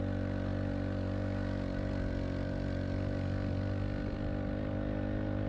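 Small 50cc moped engine running at steady revs while riding, with a rush of wind and road noise.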